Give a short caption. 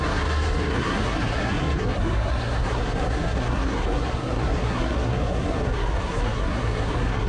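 Motorcycle engine running at road speed under heavy wind rumble, its pitch rising and falling with the throttle through the bends.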